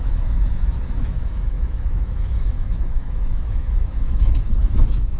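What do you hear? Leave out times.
Cabin noise inside a moving van: a steady low rumble of engine and road.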